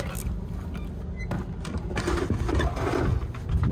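Hands rummaging through a fabric backpack's pockets: rustling with scattered clicks and knocks.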